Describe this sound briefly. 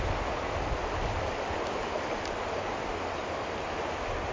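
Steady outdoor ambience: a low wind rumble on the microphone over an even hiss.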